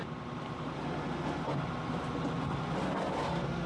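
Volvo C-Series crawler excavator's diesel engine running steadily as a faint low hum, with a couple of brief faint hisses.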